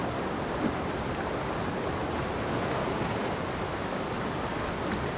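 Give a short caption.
Whitewater rapids on the Magnetawan River rushing steadily over and around rock, an even, unbroken roar of fast water.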